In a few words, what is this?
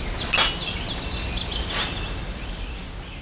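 shotgun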